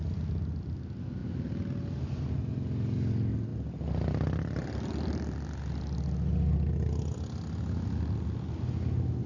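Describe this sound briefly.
A long procession of cruiser and touring motorcycles riding past one after another, their engines swelling and fading as each bike goes by.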